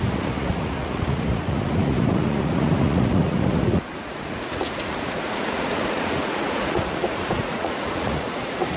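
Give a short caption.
Ocean surf washing on a sandy beach, with wind buffeting the microphone.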